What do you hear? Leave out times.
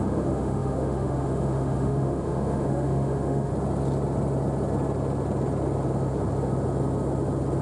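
Sightseeing helicopter running up close, its rotor and engine giving a loud, steady noise.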